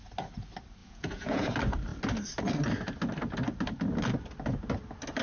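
Glove box door of an Oldsmobile Cutlass 442 being shut and latched by its newly installed lock, then the key worked in the lock: a heavy knock about one and a half seconds in, followed by a run of sharp clicks and key clinks. The latch is catching.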